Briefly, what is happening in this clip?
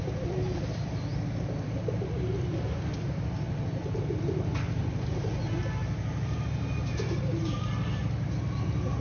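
A flock of domestic pigeons feeding: low, wavering cooing with occasional wing flaps and sharp pecking clicks on concrete, over a steady low hum.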